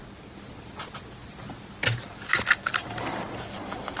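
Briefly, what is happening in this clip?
Small clicks and taps of metal tweezers and fingers against the plastic and metal cassette mechanism of an opened Sony Walkman EX610 as its old, snapped drive belt is picked out.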